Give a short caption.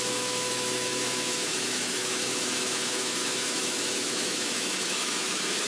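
Blastrac vacuum blasting machine running continuously: a loud, steady rushing hiss over a constant motor whine.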